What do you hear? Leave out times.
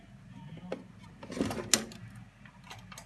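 Worcester Greenstar combi boiler starting on a heating demand: a low steady hum under scattered mechanical clicks and short knocks as the diverter valve actuator drives down to the heating position.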